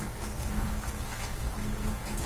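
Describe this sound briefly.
A steady low hum with faint, scattered ticks and clicks.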